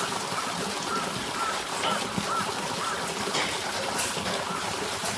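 Steady rain falling and splattering. Through it, a short chirp repeats about twice a second.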